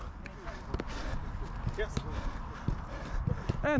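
Footballs being kicked on a grass pitch: irregular sharp knocks of boots striking the ball during a quick passing drill, with running footsteps and low rumble on a body-worn microphone.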